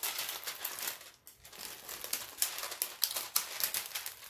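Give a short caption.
Clear plastic protective film on a diamond painting canvas crinkling as hands press and smooth it flat.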